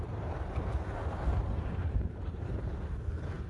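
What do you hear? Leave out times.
Wind buffeting the microphone of a skier going downhill, with a steady low rumble, and the skis scraping over packed snow in a hiss that swells and fades with each turn.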